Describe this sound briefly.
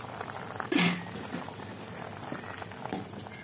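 Tamarind-chilli okra gravy simmering in a steel pot with a faint bubbling. A few short knocks sound over it.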